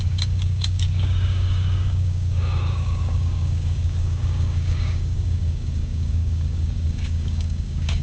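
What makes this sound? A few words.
tally counter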